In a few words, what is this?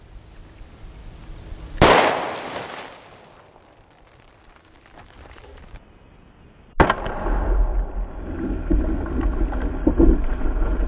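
gunshot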